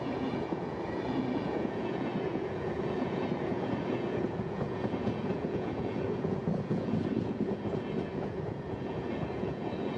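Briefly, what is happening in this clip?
An Indian Railways WDP4D diesel locomotive approaches and passes at speed with an express train, sounding a long horn whose pitch falls as it goes by.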